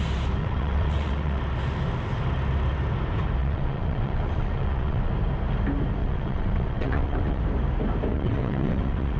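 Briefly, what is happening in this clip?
Heavy diesel truck engine idling steadily.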